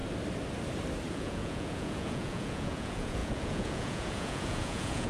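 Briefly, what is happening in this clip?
Rushing whitewater of a big river rapid at high flow, heard from right on the kayak: a loud, steady roar of churning water and splashing against the boat.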